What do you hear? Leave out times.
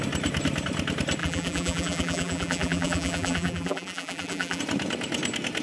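Kubota NC Plus X walking tractor's single-cylinder diesel engine running under load while pulling a plough through dry soil, with a fast, even thudding beat. The sound jumps abruptly a few times, as at edit cuts.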